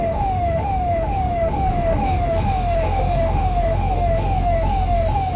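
Emergency vehicle siren sounding a fast repeating cycle, each one jumping up and gliding down, about two a second, over a low steady rumble.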